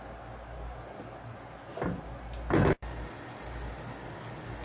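Batata vadas deep-frying in oil over medium-low heat: a steady, gentle sizzle and bubbling. About two and a half seconds in there is one brief louder sound, and the sound cuts out for an instant right after.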